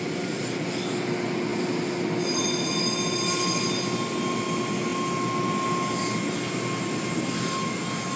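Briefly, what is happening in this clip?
Automatic tunnel car wash running: water spraying and cloth curtains and brushes sweeping over a car, over the steady hum of the machinery. A thin, steady whine from the equipment comes and goes, with a few sharp knocks.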